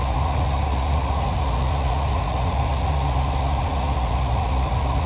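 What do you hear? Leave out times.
Cessna 172SP's four-cylinder Lycoming engine and propeller droning steadily in cruise flight, heard inside the cabin. The pitch and level hold constant with no change in power.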